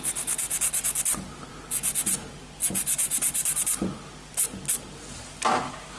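Sanding stick rubbed quickly back and forth over a small plastic model-kit part, about eight strokes a second, in three short runs with pauses between them. Two brief strokes follow, then a single knock near the end, the loudest sound in the stretch.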